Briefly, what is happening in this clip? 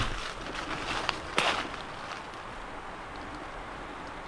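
Footsteps crunching and rustling through dry fallen leaves on a forest floor.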